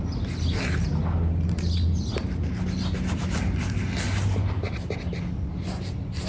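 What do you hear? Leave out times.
Serrated kitchen knife scraping and cutting through soft bread dough on parchment paper over a wooden board, with small scrapes and paper rustles as the dough is handled.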